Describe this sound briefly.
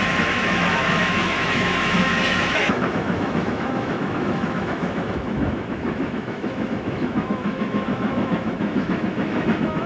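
A steam-hauled train behind the Escatron 2-4-2 steam locomotive running at speed, heard from the carriages: rapid clatter of wheels and running gear over the rails with the locomotive's exhaust.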